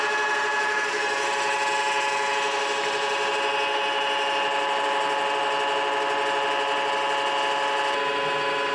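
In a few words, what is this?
milling machine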